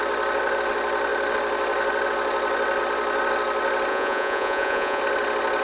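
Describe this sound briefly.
8mm movie projector running steadily: an even mechanical whir with a held hum, unchanging throughout, with a few faint clicks.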